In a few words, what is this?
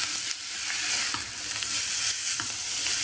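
frying food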